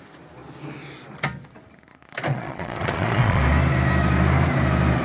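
Tractor engine cutting out, then starting again about two seconds in and settling to a loud, steady run. There is a sharp click about a second in.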